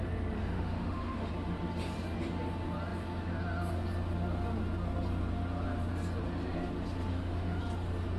R. Vergueiro - Jardim Vila Mariana, São Paulo - SP, 04101-300, Brasil - São Paulos Subway
Inside the São Paulo subway train, between the Trianon-masp and Cháraca klabin stations. Recorded with TASCAM DR-40 with internal microphones